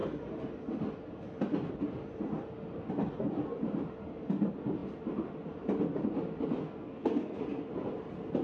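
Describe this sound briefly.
Meitetsu 4000 series electric train running between stations, heard from inside the car: a steady rumble of wheels on rail with a steady mid-pitched hum and irregular clicks as the wheels pass over rail joints.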